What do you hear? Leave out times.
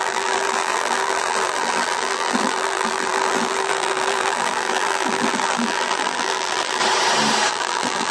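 A CNC router's spindle running steadily with its bit engraving a wooden board: a constant whine over a steady rushing noise.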